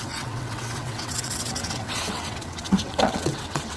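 Pot of okra and vegetables bubbling at the boil over a low hum, with a ladle stirring; about three seconds in it knocks against the pot several times.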